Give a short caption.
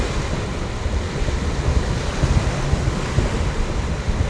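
Small waves washing onto a sandy beach, a steady rush with a few louder washes, while wind buffets the microphone with a low rumble.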